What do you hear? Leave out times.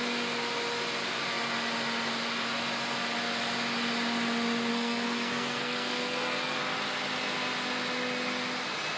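John Deere 8600i self-propelled forage harvester under load chopping whole-crop cereal, its engine and cutterhead giving one steady drone that wavers slightly in pitch over a dense rush of crop being chopped and blown. A tractor pulling the trailer alongside runs under it.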